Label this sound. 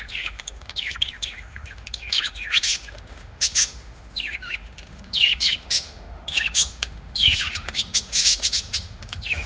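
budgie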